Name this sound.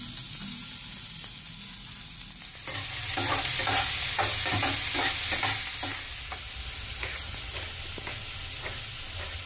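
frying pan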